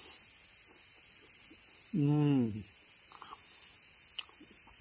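A steady high-pitched chorus of insects, with a man's short 'mmm' of enjoyment about two seconds in.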